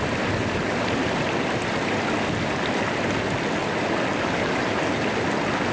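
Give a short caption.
Shallow, rocky stream rushing over boulders in small white-water riffles: a loud, steady rush of flowing water that does not change.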